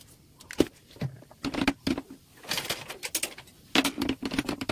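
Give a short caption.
Hot oil crackling and spitting in an aluminium pressure cooker on a gas stove: a dense, irregular run of sharp pops that swells and fades in spells.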